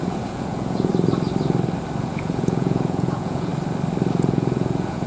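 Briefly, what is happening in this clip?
Domestic cat purring steadily while being stroked.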